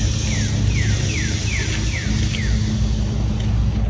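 A bird singing a series of about seven short whistled notes, each falling in pitch, evenly spaced over the first two and a half seconds, faint over a steady high hiss.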